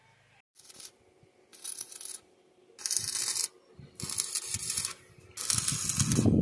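Electric arc welding on a steel frame, crackling in four short bursts of half a second to a second each. A low rumble grows louder near the end.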